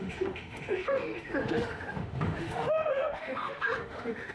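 Men laughing and chuckling, with bits of indistinct talk mixed in.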